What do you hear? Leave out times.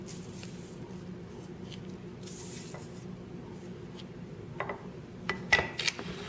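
A metal cleaver scraping minced pork across a wooden chopping board, with scattered knocks and clinks as the meat is tipped into a ceramic bowl. A steady low hum runs underneath.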